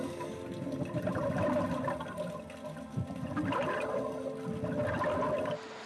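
Underwater rushing and bubbling water from a diver's ascent. It gives way about five and a half seconds in to quieter splashing at the surface.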